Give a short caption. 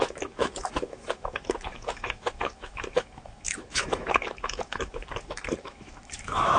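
Close-miked eating of cheese-sauce-coated fried chicken drumsticks: a steady run of crisp crunches and chewing, with a few louder bites.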